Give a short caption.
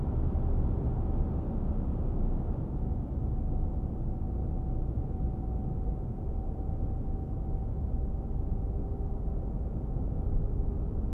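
Cab interior sound of a Mercedes-Benz Actros 1848 truck cruising on the motorway: its straight-six diesel and the tyres give a steady low rumble.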